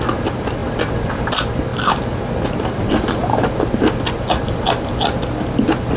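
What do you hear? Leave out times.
Close-miked chewing as a man eats mouthfuls of rice and side dishes by hand.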